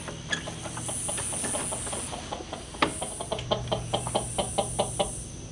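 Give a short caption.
Chickens clucking softly on their roost as the hen house door is unlatched and opened.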